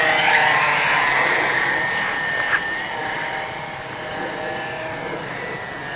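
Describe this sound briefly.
Small electric motor and slow-fly propeller of a GWS Corsair radio-control model plane whining in flight, its pitch rising and falling as the plane swoops past, over a steady hiss.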